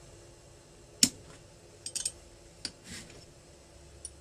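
Small steel spanners clinking against a pair of locked nuts on a cylinder stud as the nuts are slackened and taken off. There is one sharp metal click about a second in, then a few lighter clinks.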